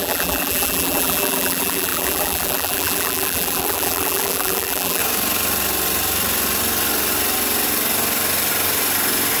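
Power drill spinning a 1.5-inch hole saw as it cuts into a car hood panel, a steady grinding whir under even pressure that starts right at the outset.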